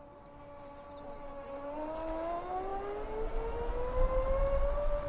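Electric scooter motor whining, holding one pitch for about two seconds and then rising steadily as the scooter speeds up. Wind rumbles on the microphone underneath.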